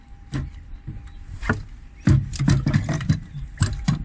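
Irregular knocks and clunks of people moving about in a wooden boat and handling the small electric outboard at its stern, the loudest knock a little past the middle, with a faint steady high tone underneath.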